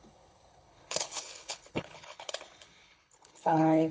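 Light clicks and taps of a small metal measuring spoon against the hydroponic reservoir as powdered fertilizer is spooned into the water, the sharpest tap a little over half a second in, then a few fainter ones. A short voiced sound near the end.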